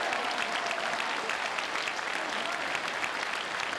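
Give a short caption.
A large audience applauding steadily, many hands clapping at once.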